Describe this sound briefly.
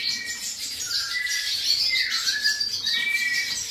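White-necked thrush (sabiá-coleira) singing continuously: a steady run of short whistled phrases with busy, higher twittering notes above them.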